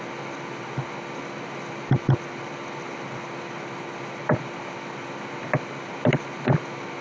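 Computer mouse double-click about two seconds in, then five more sharp single clicks from the mouse and keyboard over the next few seconds, over a faint steady hiss.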